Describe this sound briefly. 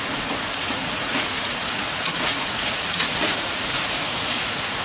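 Minced pork and diced onion sizzling in a non-stick frying pan with a steady hiss, with scattered clicks and scrapes as a spatula stirs them against the pan.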